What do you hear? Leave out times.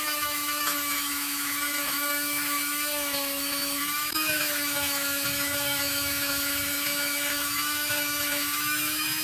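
Small pen-style electric screwdriver running with a steady, even motor whine as it drives out the tiny screws of a watch case.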